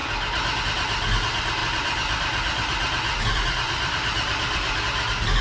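Freshly rebuilt race engine turning over on its first startup, a steady, even mechanical din from a just-charged battery and starter.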